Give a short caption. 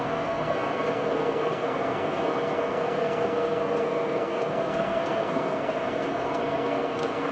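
Monarch 29 x 80 in engine lathe running under power, its drive and headstock gearing giving a steady mechanical hum with a whine.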